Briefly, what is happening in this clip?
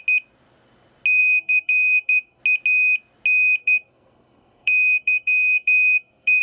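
Piezo buzzer driven by an Arduino-compatible board sending a repeating Morse code message: one steady high-pitched beep keyed on and off in short dots and longer dashes, with brief pauses between letters and words.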